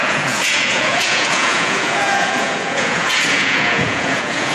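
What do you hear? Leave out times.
Ice hockey play up close: sticks and puck clacking sharply several times over a steady scrape of skates on the ice, with voices shouting.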